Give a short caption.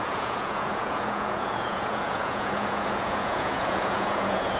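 Steady rushing background noise of vehicle traffic.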